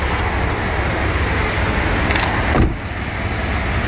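A Ford F-150 pickup's door shut with one loud thud about three-quarters of the way through, over a steady low rumble.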